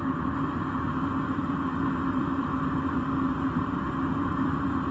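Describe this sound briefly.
Eberspächer D1LC diesel air heater running steadily on paraffin, its blower fan and burner giving a constant whirring hum with a steady tone. It is running at full heat, the output air almost too hot to hold a hand in front of.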